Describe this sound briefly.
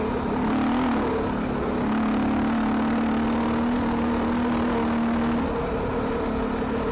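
Loud vehicle engine running steadily under way on a dirt trail.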